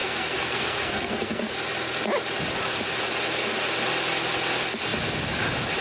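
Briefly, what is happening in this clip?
Rally car's engine idling steadily, heard from inside the cabin, with a few low rumbles and knocks.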